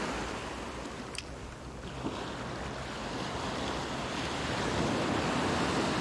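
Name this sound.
surf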